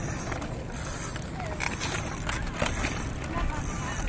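Small child's bicycle with training wheels rolling over rough asphalt, with a high rattling hiss that swells and fades about once a second.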